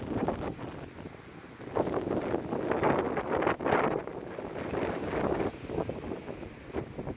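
Leafy branches rustling and shaking as a goat tugs and strips leaves from them, in irregular loud bursts.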